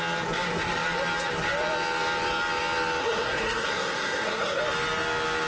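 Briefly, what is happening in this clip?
Rally car's engine running hard at high, fairly steady revs, heard from inside the cabin over tyre and road noise.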